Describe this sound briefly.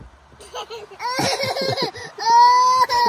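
Small children laughing and squealing.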